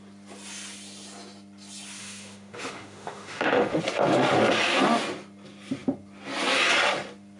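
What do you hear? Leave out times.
Aluminium rip fence and stop block of a homemade table saw being handled: several bursts of metal sliding and scraping on the aluminium rails.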